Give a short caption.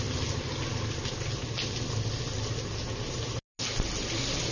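Tomatoes and spices sizzling in oil in a frying pan while being stirred with a wooden spatula: a steady hiss with fine crackling over a low hum.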